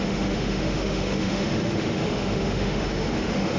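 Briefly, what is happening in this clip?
de Havilland Canada DHC-6 Twin Otter's PT6A turboprop engines running steadily, heard from inside the cabin, with a steady high whine over the propeller drone.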